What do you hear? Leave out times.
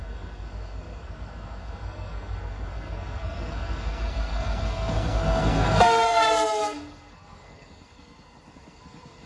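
Trains passing: a low rumble swells up to a loud locomotive horn blast, its pitch falling slightly.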